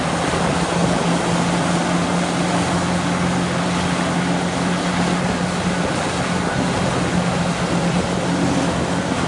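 Large Caterpillar hydraulic mining excavator's diesel engine running at a steady, loud drone as it loads soil into a dump truck.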